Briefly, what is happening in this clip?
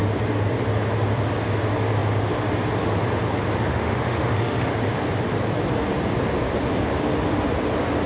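Steady city traffic rumble with a low hum running under it.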